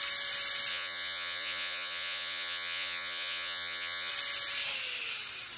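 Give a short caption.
A high-speed dental handpiece whines steadily as its fissure bur cuts and smooths the walls of a class I cavity in a plastic typodont molar.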